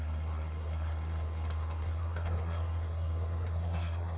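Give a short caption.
Caterpillar D10T bulldozer's twelve-cylinder C27 diesel working hard under load while the rear ripper shank tears through the ground, with a high whine rising and falling over the engine and scattered track clanks.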